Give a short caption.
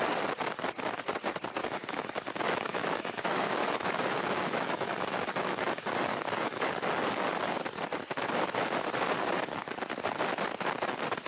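McLaren MP4-12C driving at speed, heard from an outside-mounted camera: a steady rush of wind and road noise.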